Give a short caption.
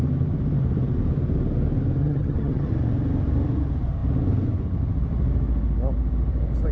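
Adventure motorcycles' engines running steadily at low speed, heard from the rider's own bike with another bike just ahead, inside a rock-walled tunnel.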